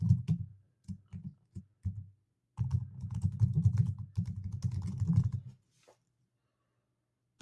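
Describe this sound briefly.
Typing on a computer keyboard in two quick runs of keystrokes.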